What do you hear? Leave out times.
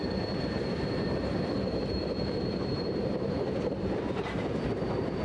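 A CSX freight train's covered hoppers and tank cars rolling past: steady rumble of wheels on rail.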